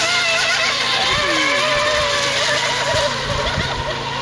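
Radio-controlled mini hydroplane racing boat running at speed, its motor a high whine whose pitch wavers up and down as the throttle changes.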